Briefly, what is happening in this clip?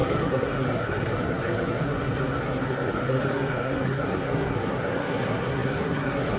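Forecourt petrol pump dispensing fuel: a steady hum from the dispenser with fuel flowing through the nozzle into the car's tank.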